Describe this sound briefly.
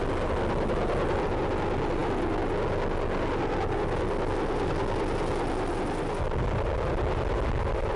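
Steady noise of a rescue helicopter hovering overhead, its rotor and engines running.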